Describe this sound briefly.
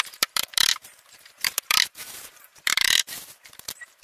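Irregular sharp clicks, knocks and scrapes of a thin plywood sheet being bent and pressed around a round plywood frame.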